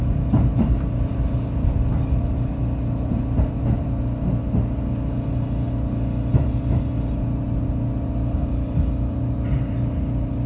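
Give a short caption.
Inside a JR 313-series electric train: a steady hum from its electrical equipment over a low rumble as it runs slowly toward a station stop.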